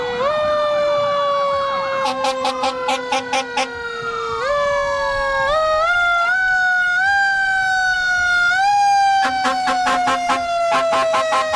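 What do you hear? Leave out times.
Several fire truck sirens sounding at once.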